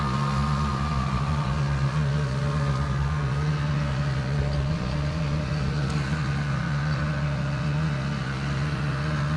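Snowmobile engine running at a steady cruising speed, heard from the rider's seat while under way, with a strong even drone that barely changes pitch.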